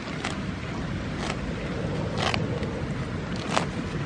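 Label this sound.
goat grazing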